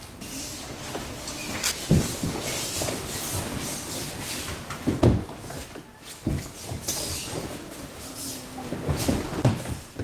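Aikido throws and breakfalls: bodies landing and rolling on the mat in four or so dull thumps, the loudest about halfway through, with the steady rustle and swish of cotton gi and hakama.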